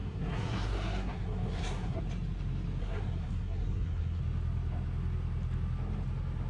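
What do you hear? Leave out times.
Heavily loaded Dongfeng log truck's diesel engine running at low revs as the truck crawls along a rough dirt track, its pitch shifting a few times.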